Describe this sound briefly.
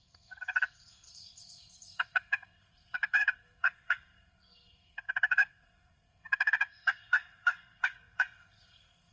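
Turkey yelps made on a friction pot call worked with a wooden striker.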